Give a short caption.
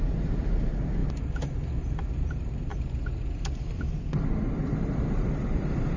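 Steady low rumble of road noise and engine inside a moving Volkswagen car's cabin.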